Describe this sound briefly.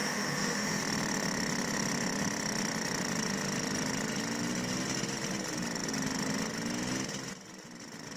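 Small two-stroke moped engines idling while standing still, the idle speed rising and falling unevenly.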